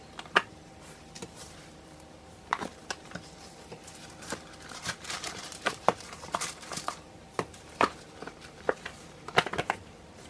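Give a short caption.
Irregular clicks, taps and crinkles as solid lotion bars are pushed out of flexible silicone moulds with plastic-gloved hands and set down on parchment paper.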